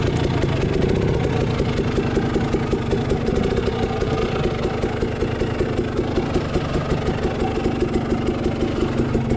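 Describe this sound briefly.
Dirt bike engine running at low speed while the bike picks its way up a rocky, rutted gully, with the throttle rising and falling again and again.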